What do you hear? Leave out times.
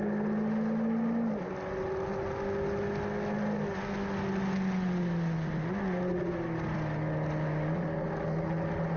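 Yamaha XJ900N's air-cooled inline-four engine running hard on track.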